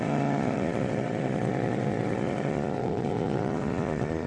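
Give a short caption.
Arctic Cat ZR snowmobile's two-stroke engine running, revving up and dropping back a few times.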